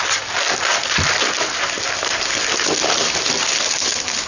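Crinkling and rustling of a canvas and paper instruction sheet being rolled up by hand, a steady run of irregular crackles.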